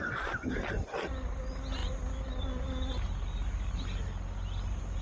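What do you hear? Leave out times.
Insects buzzing with a thin steady high drone over a steady low rumble.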